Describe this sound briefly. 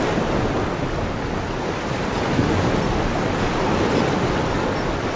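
Steady rush of sea water along a sailing yacht's hull, with wind.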